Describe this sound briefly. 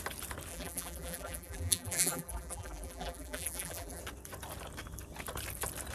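Close-miked eating by hand: chewing, and rice and dal being mixed on a steel plate, over a low steady hum.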